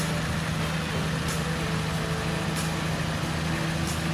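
4x4 engine running at steady revs, with a light click repeating about every second and a quarter.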